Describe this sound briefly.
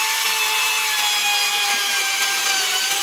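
Drill press running with a gold twist bit boring into a metal plate.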